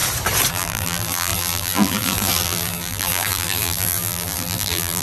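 Dry banana leaves and stalks rustling and crackling in irregular bursts as they are dragged aside by hand, with a single dull thump about two seconds in.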